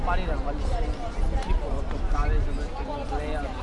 Plato Filozofskog fakulteta 2, (The Faculty of Philosophy) Belgrade